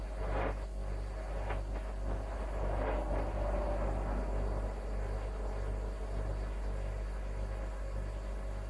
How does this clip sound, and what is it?
The Fridge is cooling down the temperature using a compressor.